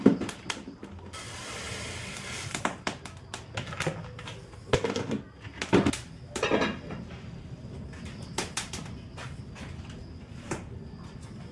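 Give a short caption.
Irregular knocks and clatter of objects being handled.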